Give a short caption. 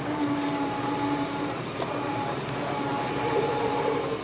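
Wheeled excavator's diesel engine and drive running with a wavering whine over a rumble as it wades through a shallow stream.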